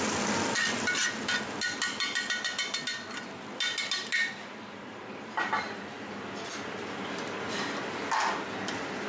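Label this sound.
kitchen utensils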